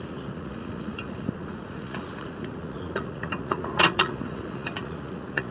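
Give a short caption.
Metal hot sandwich maker being handled on a camp gas stove: scattered light clicks as bread is laid in.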